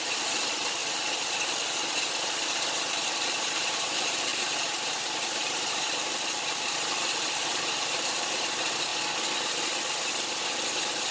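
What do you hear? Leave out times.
A gravity-feed spray gun hisses steadily as paint is sprayed, while an air compressor runs without a break.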